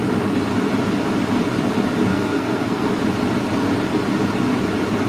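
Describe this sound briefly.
A steady, unchanging hum and hiss of kitchen background noise.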